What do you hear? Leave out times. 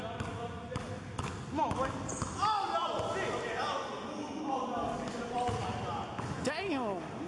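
A basketball bouncing on a gym court floor in short repeated knocks, under steady, indistinct voices of players talking throughout.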